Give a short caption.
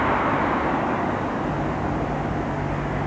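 Small electric coaxial-rotor RC helicopter (Esky Big Lama) flying overhead, its rotors whirring against outdoor traffic noise that swells and fades several times.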